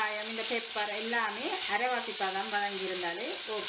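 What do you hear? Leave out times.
Sliced onions, bell peppers and green chillies sizzling with tomato ketchup in a nonstick wok while a slotted spatula stirs and scrapes them. The spatula squeaks against the pan in short wavering tones, on and off over the steady sizzle.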